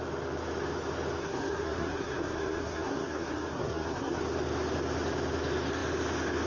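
Small boat's engine running steadily underway: a low hum and a steady mid-pitched drone over a wash of noise. It grows a little louder about four and a half seconds in.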